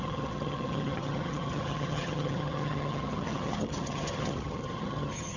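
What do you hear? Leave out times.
A fishing boat's motor runs steadily at trolling speed. A hooked coho salmon splashes at the surface as it is netted beside the hull.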